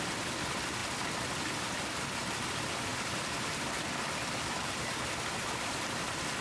Užpaliai, Lithuania, old watermill
the waterflow under the old watermill